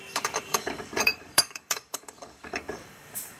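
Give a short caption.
Steel spanner clinking and clicking on the rear axle nut of a Yamaha Ray ZR scooter as it is worked round: a string of irregular, sharp metal clinks.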